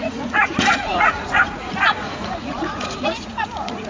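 Small dog barking in several short, sharp yips, with one sharp knock a little under a second in. Voices can be heard around.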